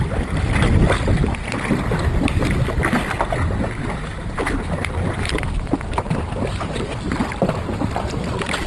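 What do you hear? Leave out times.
Dragon boat paddles dipping and splashing in the water.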